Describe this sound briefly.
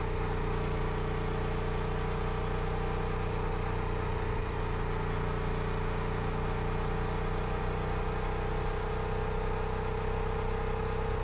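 Yamaha FZ-07's parallel-twin engine running at a steady road speed under a broad rushing hiss.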